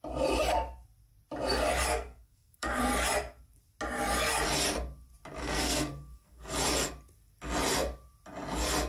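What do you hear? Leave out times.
Hand file rasping on a metal part of an antique crepe iron held in a vise.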